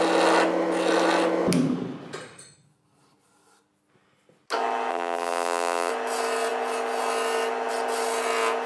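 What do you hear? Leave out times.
Homemade plywood lathe's electric motor running with a steady hum while a turning chisel cuts the spinning olive-wood workpiece, a continuous scraping hiss.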